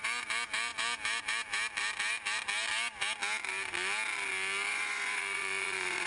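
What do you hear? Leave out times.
Arctic Cat snowmobile engine held at steady high revs as the sled skims across water.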